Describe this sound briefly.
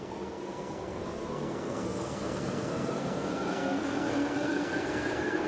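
Tokyu 8500 series electric train pulling out and accelerating, its traction motors whining in one tone that rises steadily in pitch and grows louder throughout.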